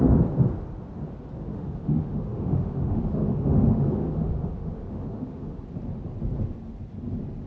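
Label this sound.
thunder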